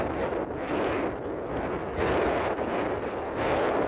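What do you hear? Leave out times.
Gusty wind buffeting a phone's microphone, rising and falling in loud rough swells, over footsteps crunching on a gravel path.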